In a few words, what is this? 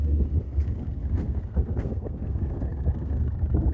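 car exhaust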